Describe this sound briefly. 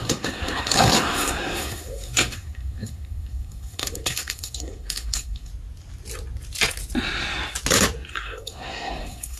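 Hands picking at and tearing the clear plastic wrap off a new pen: crinkling rustles and scratches, broken by a few sharp snaps.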